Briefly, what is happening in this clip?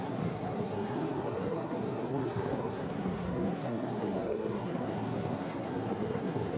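Winged sprint car V8 engines running steadily on the dirt oval, their pitch wavering up and down with the throttle.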